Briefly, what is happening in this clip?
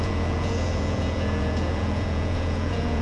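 Yamaha Wolverine utility vehicle's engine running steadily while driving, a constant low drone with road and wind noise.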